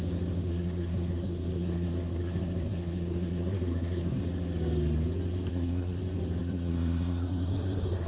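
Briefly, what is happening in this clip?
Mini skid steer engine running steadily at high throttle during a recovery pull.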